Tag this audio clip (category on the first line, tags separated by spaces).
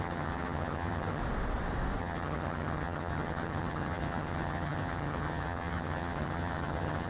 Soundscapes > Nature
artistic-intervention sound-installation modified-soundscape data-to-sound phenological-recording soundscape alice-holt-forest natural-soundscape nature field-recording Dendrophone weather-data raspberry-pi